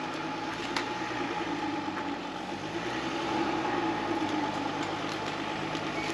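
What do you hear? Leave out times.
Mercedes Sprinter 4x4 camper van crawling along a dirt track toward the listener, its engine growing steadily louder as it comes closer, the engine note rising and falling.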